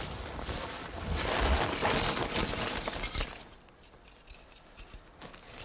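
A woven plastic sack full of steel traps rustling, with the metal traps and wires clinking as it is handled and opened. The rustling and clinking are loudest for the first three seconds or so, then a few lighter clinks follow.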